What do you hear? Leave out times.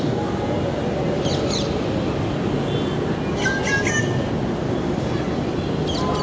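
Rufous treepie calling.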